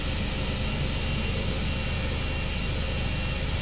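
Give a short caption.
Steady road and engine rumble inside a moving car's cabin, with a faint steady hum.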